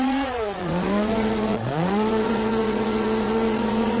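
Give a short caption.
Echo 2511 two-stroke top-handle chainsaw with an 8-inch carving bar, cutting into a wood block.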